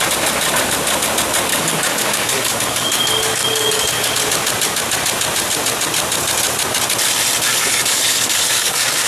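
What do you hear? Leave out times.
Impact sprinkler ticking in a rapid, even rhythm over the hiss of its water spray.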